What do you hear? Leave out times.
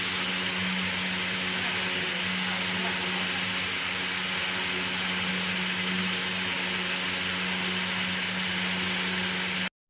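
A steady low machine hum with a hiss underneath, its source unseen.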